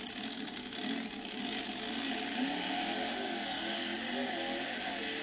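Monster truck engine running at full throttle, its pitch wavering up and down as the truck races and jumps, with a harsh rattly distortion. It cuts off abruptly near the end.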